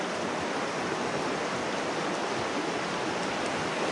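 Creek water flowing steadily, an even rushing sound.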